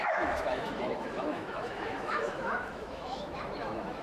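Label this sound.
dog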